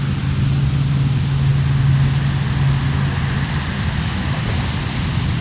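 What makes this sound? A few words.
engine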